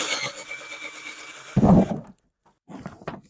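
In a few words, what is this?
cordless drill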